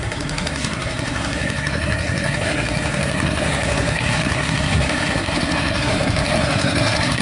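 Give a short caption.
Single-cylinder diesel engine of a Kubota two-wheel walking tractor running steadily under load with a fast, even beat as it pulls a disc plough through mud.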